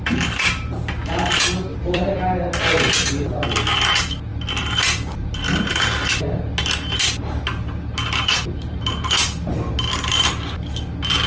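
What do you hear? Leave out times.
Steel bolts clinking one after another as they are dropped and set into the main bearing caps over the crankshaft of a 4.4 V8 diesel engine block.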